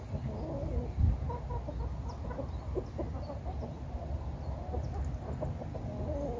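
Hens clucking faintly: many short, soft calls throughout, over a low rumble.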